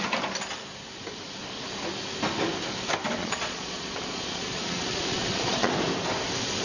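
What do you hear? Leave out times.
Machinery in a brass hinge workshop running.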